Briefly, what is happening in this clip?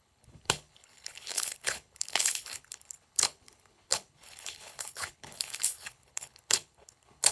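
Glossy slime being squeezed and stretched by hand: sticky crackling with sharp popping clicks, coming in bouts with a couple of short pauses.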